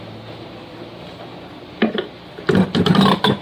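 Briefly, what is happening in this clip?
Gloved hands handling small plastic parts on a tabletop.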